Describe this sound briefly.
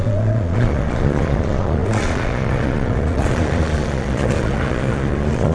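Ice hockey play on a rink: frequent sharp clacks and knocks of sticks, puck and skates over a steady low rumble.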